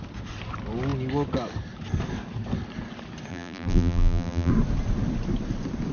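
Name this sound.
fish splashing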